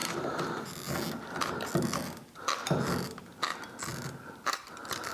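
Aviation snips cutting a sheet-metal repair patch: a crisp snip and crunch of the blades about every half second as the cut is worked along.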